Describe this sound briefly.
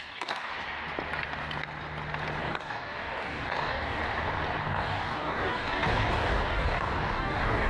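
Ice hockey skates scraping and carving on the ice.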